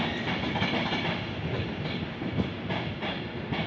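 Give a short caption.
Electric multiple-unit passenger trains running through on the tracks, their wheels clicking over rail joints, the sound slowly fading as they move away.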